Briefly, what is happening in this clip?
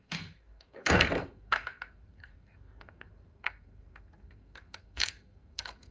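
Die-cast toy cars being handled, with scattered sharp clicks of metal and plastic knocking together and short stretches of scraping and rustling between quiet gaps.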